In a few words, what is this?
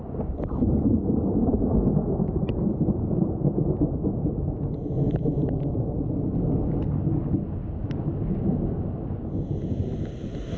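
thunder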